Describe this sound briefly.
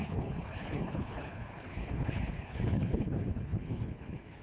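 Airbus A320 jet engines at takeoff thrust as the airliner lifts off and climbs away.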